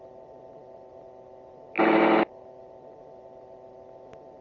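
Gyroplane engine heard through the headset intercom as a faint steady hum of several steady tones. About two seconds in, a loud half-second burst of radio static cuts in and out sharply.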